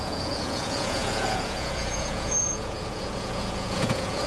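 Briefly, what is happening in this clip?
A Renault Kangoo van drives in and slows to a stop, its engine and tyres running steadily and growing louder as it nears.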